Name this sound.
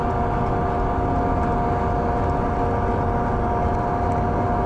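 machine hum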